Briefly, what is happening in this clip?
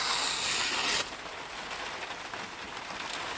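A sharp knife slicing and rustling a sheet of printed paper, with two longer hissing cuts through the sheet, over a steady hiss.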